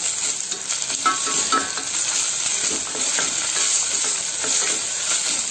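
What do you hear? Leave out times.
Onions and freshly added ginger-garlic paste sizzling in hot oil in a steel pressure cooker. A wooden spatula stirs them, scraping the pot's bottom in short strokes with an occasional brief squeak.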